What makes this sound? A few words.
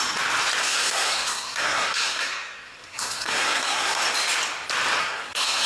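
loom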